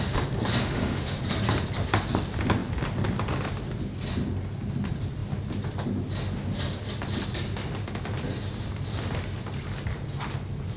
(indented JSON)
{
  "title": "Tallinn, Pikk, gallery",
  "date": "2011-04-17 20:50:00",
  "description": "concert at artspace, squeaking wooden floor, people coming in",
  "latitude": "59.44",
  "longitude": "24.75",
  "altitude": "29",
  "timezone": "Europe/Tallinn"
}